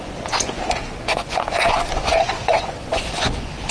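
Light rustling and a scattering of small clicks and taps: handling noise close to the camera as it is moved and turned around.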